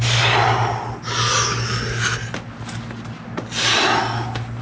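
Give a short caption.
A boulderer breathing out hard with the effort of hard moves on an overhanging problem.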